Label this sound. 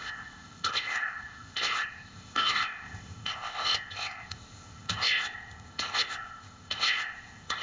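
skillet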